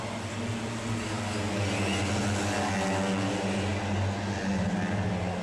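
Vehicle engines running steadily, growing louder over the first couple of seconds and then holding.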